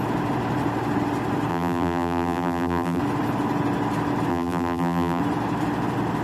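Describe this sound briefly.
New Holland 8070 rice combine harvester running steadily while harvesting in the field: a loud, even engine and machinery drone with a constant hum.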